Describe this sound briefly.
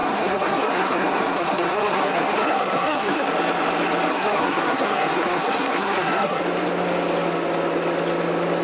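Steady mechanical hum of an old belt-driven threshing machine running.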